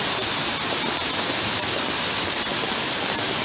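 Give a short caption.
Heavy downpour: a steady, dense hiss of rain falling onto floodwater running over a paved path.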